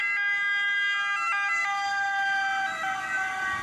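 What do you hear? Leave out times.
Italian Red Cross ambulance's siren, sounding steady tones that switch back and forth between pitches in steps.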